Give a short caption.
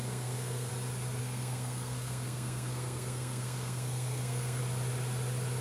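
Steady drone of a small propeller plane's engine heard inside the cabin: a strong low hum that holds the same pitch throughout.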